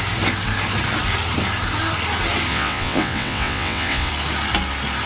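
Tomato, garlic and spice paste sizzling in hot oil in a metal wok while a metal spoon stirs it, scraping and clicking against the pan, with one sharper click a little past the middle. A low steady hum runs underneath.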